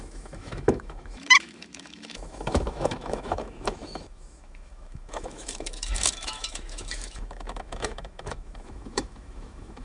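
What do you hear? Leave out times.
Scattered clicks, knocks and plastic rattles of car interior trim being fitted: a center console set into place and wiring connectors clicked together.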